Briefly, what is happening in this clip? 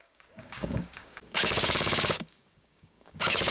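Airsoft rifle firing in full-auto bursts, a rapid even rattle of shots.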